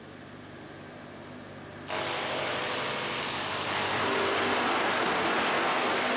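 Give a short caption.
Disc wood chipper running with a steady hum.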